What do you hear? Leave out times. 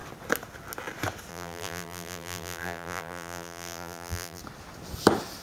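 Hands rubbing and pressing down the self-adhesive flap of a cardboard shipping box to seal it, with scattered light taps of the cardboard.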